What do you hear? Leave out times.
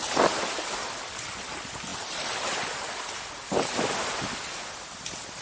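Small waves washing on a sandy shore, with wind buffeting the microphone. The sound swells and eases.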